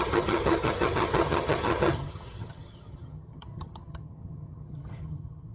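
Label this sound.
car engine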